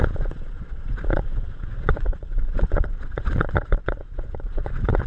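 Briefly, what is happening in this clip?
Wind buffeting a bike-mounted microphone while a Merida mountain bike rides a bumpy dirt-and-grass trail, with a constant low rumble and frequent irregular knocks and rattles from the bike over the ground.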